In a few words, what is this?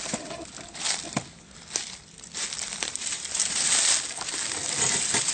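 footsteps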